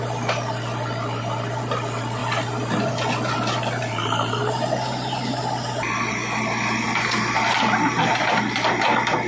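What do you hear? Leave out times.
Diesel engine of a JCB 3DX backhoe loader running steadily as the backhoe swings a bucket of soil over a tractor trolley.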